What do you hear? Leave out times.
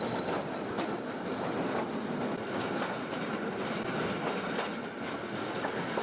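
Tram running on its rails, a continuous rumble and rattle of wheels on track.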